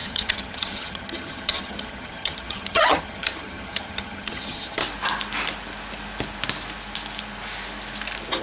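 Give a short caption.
A sheet of origami paper being folded and creased by hand on a wooden table: irregular crinkles, rustles and light taps.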